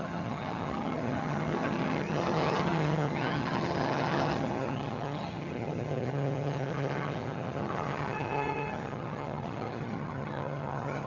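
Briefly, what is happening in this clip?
Renault 5 GT Turbo's turbocharged four-cylinder engine revving up and down hard as the car is driven through turns on loose dirt, with rough tyre-and-dirt noise.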